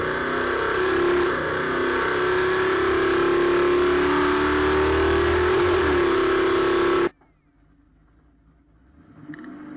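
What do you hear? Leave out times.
Classic Mopar car's engine, heard from the car itself.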